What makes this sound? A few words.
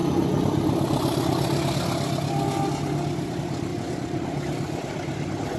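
train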